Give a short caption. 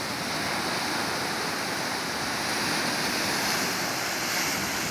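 Sea surf washing steadily against a rocky shore, with wind buffeting the microphone.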